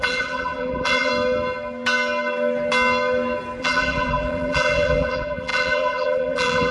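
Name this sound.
church bell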